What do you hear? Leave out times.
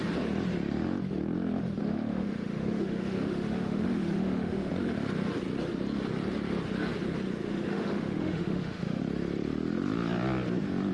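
Hero Xpulse 200's single-cylinder engine running steadily off-road, its pitch rising and falling with the throttle as the bike picks its way over rocks and shallow water.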